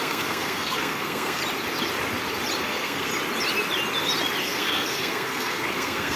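Steady rush of a fast, shallow river running over rapids, with a few faint bird chirps about halfway through.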